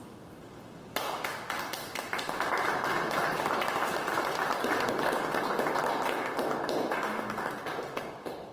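Audience applauding, starting suddenly about a second in and dying away near the end.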